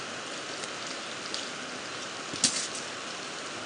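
Steel transformer laminations clicking as they are worked loose and pulled from the core by hand, with one sharper clatter about two and a half seconds in, over a steady hiss.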